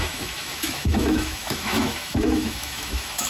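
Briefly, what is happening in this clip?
Zucchini strips being dredged in flour and pressed into breadcrumbs in glass bowls, with irregular taps, scrapes and a few sharp clinks of a metal fork and whisk against the glass.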